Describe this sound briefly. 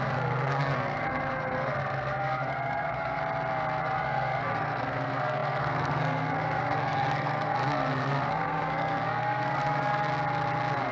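Tarantula X6 quadcopter's electric motors and propellers whining in flight, several steady pitches that dip and rise together as the throttle changes.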